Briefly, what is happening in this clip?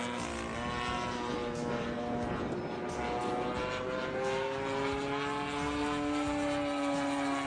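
Radio-controlled Zlin 50LS model aircraft in flight, its 40cc MVVS two-stroke petrol engine and propeller buzzing continuously.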